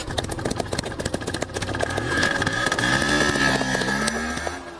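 Motor scooter engine running with rapid popping, starting about a third of half a second in; its pitch wavers up and down around the middle, then it drops a little in level near the end.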